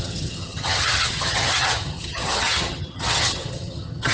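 Hand float rubbed across a fresh lime-and-cement plaster patch on a wall, in several scratchy strokes, the last and loudest starting near the end.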